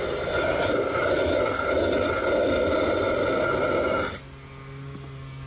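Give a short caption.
Garden hose spray nozzle jetting water into a plastic bucket of car-wash soap, churning up suds.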